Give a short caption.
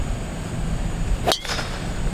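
Golf club striking the ball off the tee.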